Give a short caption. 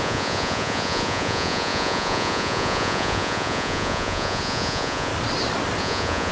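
Steady rush of flowing stream water.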